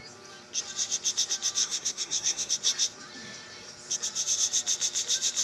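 A rapid rhythmic rasping scratch, about nine strokes a second, in two runs of a couple of seconds each with a short pause between.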